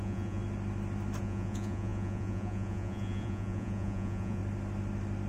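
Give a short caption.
A steady low hum, like a motor running, with a few faint clicks over it.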